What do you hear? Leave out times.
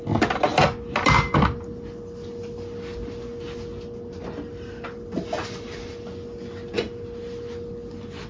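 Bottles being handled on a kitchen counter: a quick run of knocks and clicks.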